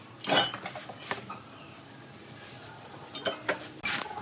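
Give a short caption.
Metal layout tools handled on a wooden slab.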